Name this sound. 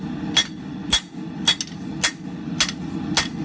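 blacksmith hammering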